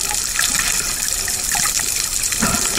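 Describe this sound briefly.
Underwater ambience heard by a submerged camera: a steady hiss of moving water with scattered sharp clicks and crackles, a few of them louder.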